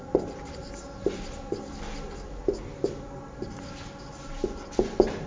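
Marker pen writing on a whiteboard: irregular short taps and strokes as letters are drawn, with a quicker run of them near the end.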